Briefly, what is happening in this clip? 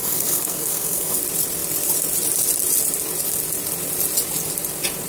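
Ghee sizzling steadily under a methi paratha on a hot tawa while a steel spoon presses and spreads it, with a few light clicks of the spoon against the pan.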